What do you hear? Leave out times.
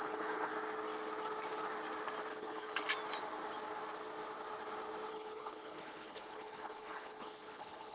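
Late-summer insect chorus in a marsh: a steady, high, continuous trilling.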